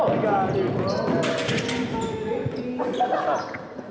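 A basketball bouncing on an indoor gym court during play, with players' voices calling out and echoing in the hall.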